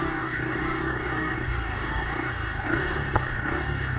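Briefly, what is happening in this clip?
Dirt bike engine running while being ridden, its revs rising and falling with the throttle.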